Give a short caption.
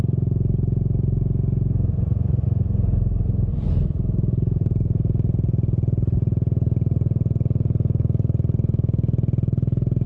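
Exhaust of a fuel-injected Yamaha SR400's single-cylinder four-stroke engine through a tapered-cone slip-on muffler, running steadily.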